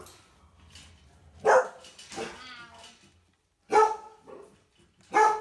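Groenendael (Belgian Shepherd) puppy barking: three short, high-pitched barks, with a softer wavering yelp between the first two.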